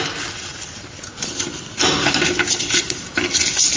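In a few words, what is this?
ratchet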